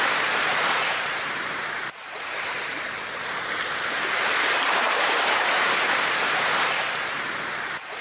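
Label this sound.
water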